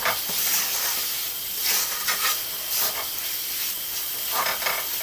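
A wooden spatula stirs and scrapes a thick, crumbly ragi-flour and jaggery mixture around a metal kadhai, in irregular short scraping strokes over a faint hiss. The mixture is cooked through and leaving the sides of the pan.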